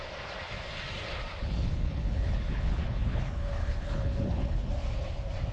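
Jet airliner turbofan engines running, a steady noise with a faint high whine, and a low rumble that grows louder about one and a half seconds in.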